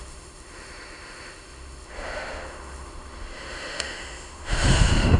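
Heavy breathing of a person out of breath from climbing uphill, with a loud breath about four and a half seconds in.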